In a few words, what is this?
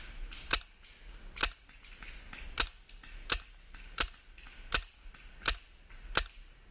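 paintball gun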